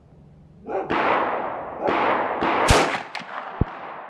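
Marlin Model 1895 lever-action rifle in .45-70 Government firing. The loudest, sharpest report comes about three seconds in, among several other gunshot reports with long, echoing tails.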